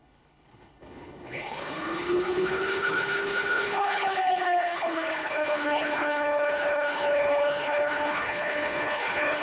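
Router table and its dust-extraction vacuum switching on about a second in, the motor whine climbing in pitch as they spin up. Then the pitch sags and settles lower as a wooden board is pushed through the spinning bit, cutting a groove.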